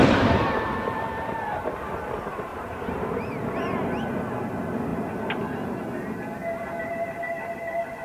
Rte de L’Izoard, Arvieux, France - Arvieux en Queyras - Feu d'artifice du 14 juillet
Arvieux en Queyras
Feu d'artifice du 14 juillet
Ambiance
France métropolitaine, France, 14 July 2001, 22:30